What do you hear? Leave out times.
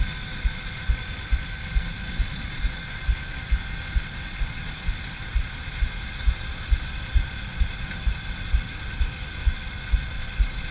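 Electric moped's brushless motor (an Axi 5345/14HD outrunner run by a Jeti ESC) whining steadily under way at speed.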